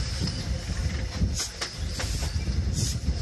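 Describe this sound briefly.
InterCity 125 High Speed Train coach running at speed: a steady rush of rolling wheels and rumble with irregular sharp clicks from the wheels on the track. Heavy wind rush on the microphone held out of the window.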